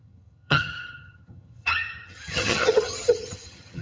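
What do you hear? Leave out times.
Men's mouth and voice sounds from a group of beatboxers: short hissing bursts, clicks and voiced yelps with sliding pitch, broken by pauses, mixed with laughter.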